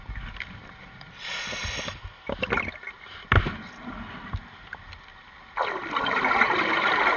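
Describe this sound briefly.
Scuba diver's regulator exhaust bubbles, heard underwater.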